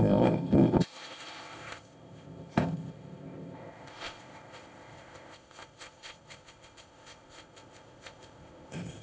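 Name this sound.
angle grinder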